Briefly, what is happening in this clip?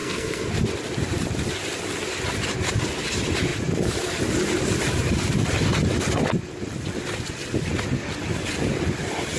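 Gloved hands crumbling and rubbing powdery charcoal and small lumps on a hard floor.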